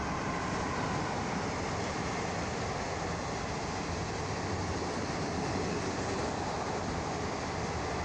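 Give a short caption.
Express passenger train hauled by a WAP-4 electric locomotive, with a rake of blue ICF coaches, passing at speed close by.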